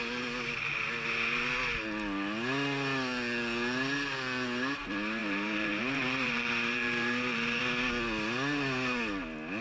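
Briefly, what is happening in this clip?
Snow bike's engine revving up and down with the throttle while riding through deep powder, its pitch rising and falling over and over.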